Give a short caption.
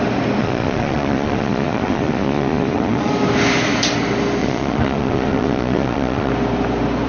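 Seibu 2000 series electric train running, heard from inside the front car as it pulls out and gathers speed. Its wheels click over the rail joints.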